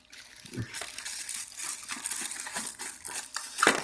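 Plastic bag crinkling and rustling as a bagged power adapter is worked out of a small cardboard box, with a louder crackle near the end.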